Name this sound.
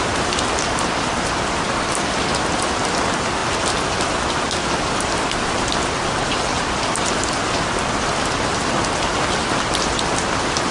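rain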